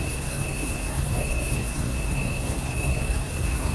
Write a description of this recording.
Ambiente nocturno en el campo de Vilanova.